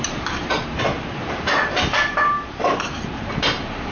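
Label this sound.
spoon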